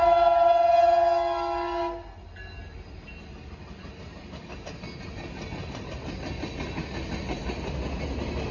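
A Leslie RS5T five-chime horn on a Norfolk Southern EMD SD60E locomotive sounds a loud multi-note chord for the grade crossing; the blast cuts off about one and a half seconds in. After that the freight train's cars roll past with steady wheel-on-rail clatter that grows louder toward the end.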